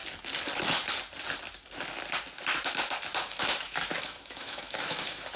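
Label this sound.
packaging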